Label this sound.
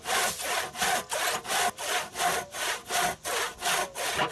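handsaw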